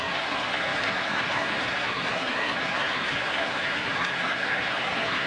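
Model diesel locomotive running on the layout, its DCC sound decoder giving a steady engine drone over the hiss of the running train.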